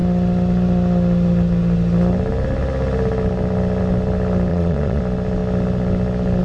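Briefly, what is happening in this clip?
Ford Ranger 2.3 four-cylinder engine idling steadily at the tailpipe.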